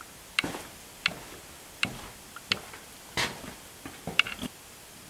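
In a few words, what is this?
footsteps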